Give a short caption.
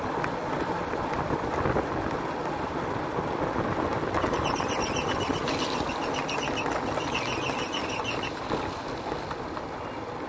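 Motorbike running along a rough dirt track, its engine and the road and wind noise heard from the pillion seat as a steady rush.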